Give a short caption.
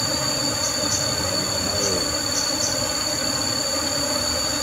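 Steady, high-pitched insect trilling.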